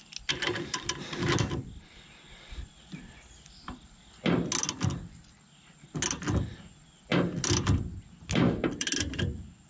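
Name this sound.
ratchet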